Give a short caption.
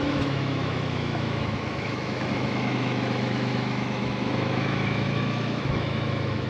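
Kawasaki Versys 650 parallel-twin engine under way, its pitch rising and falling again and again as the throttle opens and closes.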